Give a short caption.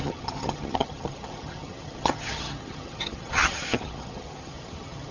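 Paper pages of a hardcover photobook being turned by hand.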